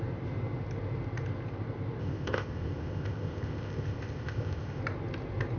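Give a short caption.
A metal fork beating an egg into mashed banana.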